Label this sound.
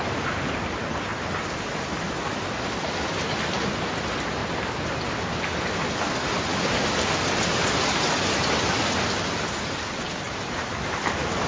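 rain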